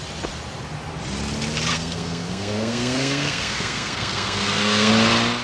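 Sports car engine accelerating hard. Its note holds, climbs in pitch, breaks off around the middle as for a gear change, then climbs again, louder near the end, before cutting off suddenly.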